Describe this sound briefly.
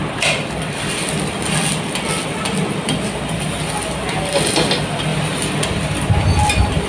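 Metal spatula scraping and tapping on a flat tawa griddle: a few scattered clinks over a faint steady hiss.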